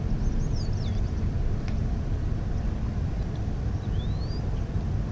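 Outdoor ambience: a steady low rumble, with a few faint high bird whistles, one about a second in and a rising one near the end, and a single light click about two seconds in.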